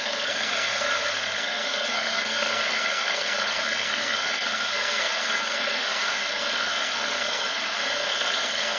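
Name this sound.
milling machine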